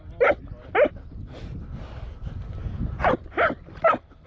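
Dog barking in short, sharp barks: three about half a second apart, then, after a pause of about two seconds, three more.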